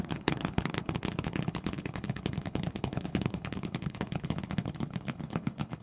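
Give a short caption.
Feathers flapping fast and close, a continuous rapid rattle of small clicks over a low rumble, swelling and fading in waves.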